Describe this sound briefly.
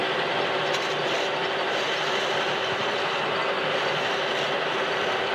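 Metal lathe running under a cut: a carbide tool turning the brass face of a spinning valve part, a steady machining noise with a low hum underneath.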